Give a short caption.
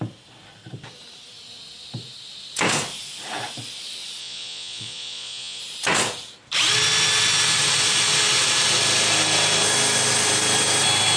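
Electric drill with a countersink bit drilling into birch plywood: after a few knocks of boards being handled.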